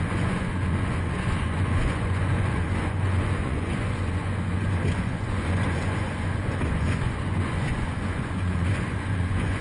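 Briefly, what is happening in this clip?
Speedboat running at speed over choppy water: a steady low engine drone under the rush of wind and water, with a couple of sharp knocks.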